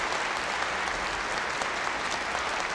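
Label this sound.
applause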